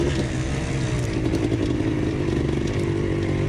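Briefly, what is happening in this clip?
ATV engine running steadily.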